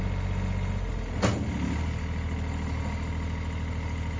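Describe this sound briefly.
John Deere 575 skid steer's diesel engine running at low speed.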